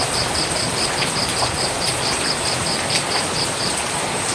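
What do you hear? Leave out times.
Steady rain falling.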